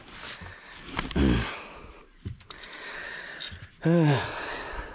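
A man's wordless sighs of disappointment at losing a hooked bass: a breathy one about one and a half seconds in, then a louder groan about four seconds in that falls in pitch. A few faint clicks come in between.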